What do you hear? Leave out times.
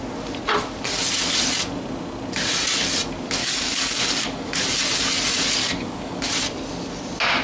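Avocado oil spray can hissing in a series of short bursts as it coats floured chicken thighs.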